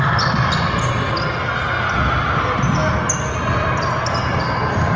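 Basketball game play on a hardwood court: the ball bouncing, with several short high sneaker squeaks, over the steady murmur of a gym.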